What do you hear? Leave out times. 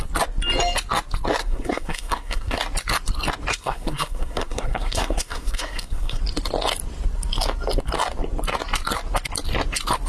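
Close-miked mukbang chewing: a person biting and chewing crunchy, chili-coated food in a dense, unbroken run of wet crunches and crackles.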